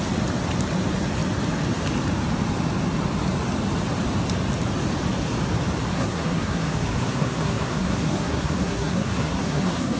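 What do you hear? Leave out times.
Steady rushing of a wide waterfall, a constant even noise with no breaks.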